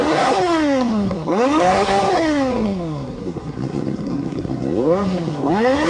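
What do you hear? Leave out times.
Inline-four sport motorcycle engine idling.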